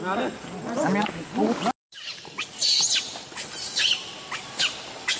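Baby macaque crying in distress. Wavering calls break off suddenly about one and a half seconds in, then a string of short, high squeals, each falling in pitch.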